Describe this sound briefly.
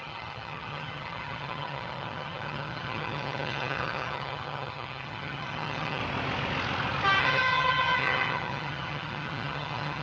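Diesel locomotive approaching under power, its engine running steadily and growing louder.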